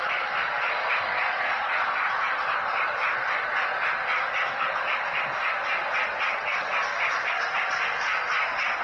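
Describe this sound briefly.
Model railway trains running on the layout.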